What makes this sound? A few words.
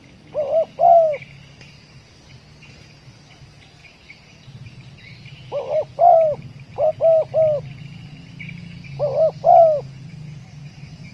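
spotted dove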